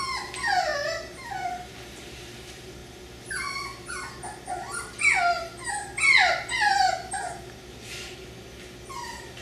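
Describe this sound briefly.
Cockapoo puppy crying in strings of short, high cries that each fall in pitch.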